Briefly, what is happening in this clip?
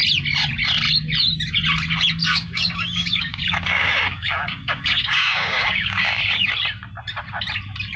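Javan myna (jalak kebo) singing vigorously in a long, varied run of harsh squawks and chirps.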